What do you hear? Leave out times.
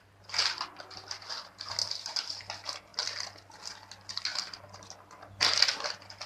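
Crinkling of a foil-lined potato chip packet being handled and shaken as its chips are emptied onto a plate, in irregular bursts.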